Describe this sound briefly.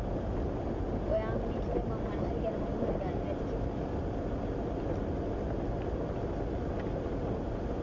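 Steady road and engine noise inside the cabin of a moving van.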